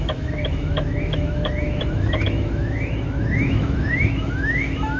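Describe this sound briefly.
Truck engine running and road rumble heard from inside the cab while driving slowly. Over it a regular high squeak repeats.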